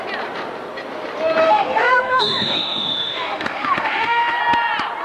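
Voices calling and shouting across a gym, with one steady, high referee's whistle blast lasting about a second near the middle. A quick run of sharp knocks follows in the second half.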